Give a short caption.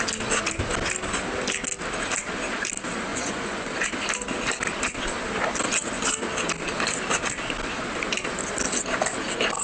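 Close-miked eating: chewing fried fish with the mouth, a dense run of quick wet clicks and smacks throughout.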